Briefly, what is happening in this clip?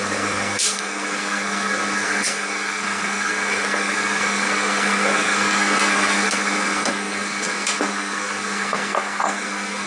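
Drill press boring holes in solid walnut, with a shop vacuum pulling the chips through a hose at the bit.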